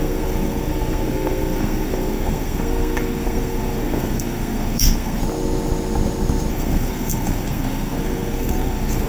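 A single sharp metallic snip about halfway through, typical of small jewellery cutters closing on fine chain, followed by a couple of much fainter clicks of tool handling.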